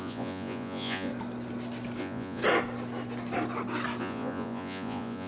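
Boxer puppies panting and moving about, their claws ticking on a tile floor, with one short, loud yelp about halfway through.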